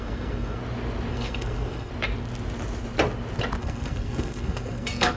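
Tequila poured into a steel jigger and tipped into a metal cocktail shaker tin, with four light clinks of metal and glass spread through it, over a steady low hum.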